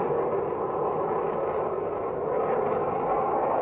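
Steady jet engine noise of a Hawker Siddeley Nimrod in flight, from its four Rolls-Royce Spey turbofans, holding an even level without rising or falling in pitch.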